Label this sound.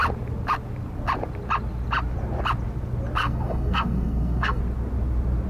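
animal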